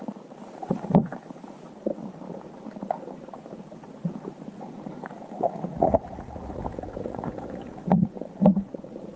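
Muffled underwater sound from a camera submerged in a river: faint water noise with scattered dull knocks and gurgles, the loudest a pair of low thumps near the end.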